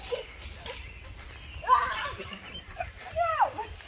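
Wordless cries and yells from people scuffling, with two loud cries that bend up and down in pitch about two seconds and three and a half seconds in, over a steady low rumble.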